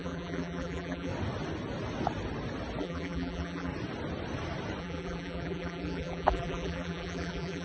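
Floodwater running fast along a street, heard as a steady rushing noise of flowing water. Two short, faint high blips come about four seconds apart.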